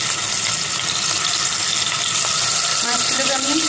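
Turmeric-rubbed rohu fish pieces frying in hot mustard oil in a kadai: a steady sizzle with fine crackles, growing slightly louder.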